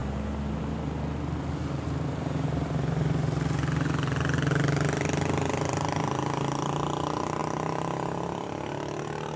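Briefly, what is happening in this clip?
An engine running, its pitch rising and falling.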